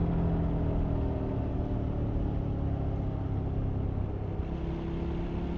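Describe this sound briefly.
KTM 1290 Super Adventure R's 1301 cc LC8 V-twin under way at speed. The engine note falls as the throttle is eased.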